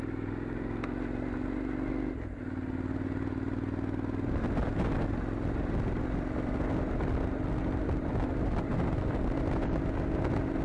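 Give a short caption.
Honda NC700's parallel-twin engine running at steady, moderate revs on the move, with small rises and falls in pitch, under a rattle and clatter from riding over a gravel track.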